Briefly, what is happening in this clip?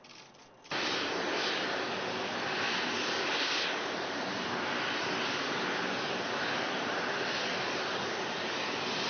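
Several outdoor ambiences follow one another with sudden cuts.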